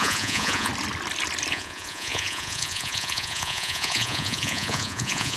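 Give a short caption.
Rainwater running in a steady stream from a rain barrel's spigot into the tub of a small portable washing machine, splashing onto the clothes and water inside.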